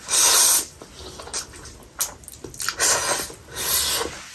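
Close-up eating sounds of spicy instant noodles: loud slurps and hissing breaths through the mouth from the chili heat, with wet chewing between them.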